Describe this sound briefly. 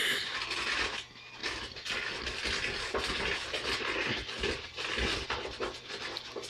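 Electric hand mixer running in a large bowl, creaming butter with white and brown sugar; a faint steady motor hum under an uneven churning and clattering of the beaters against the bowl, its loudness rising and falling.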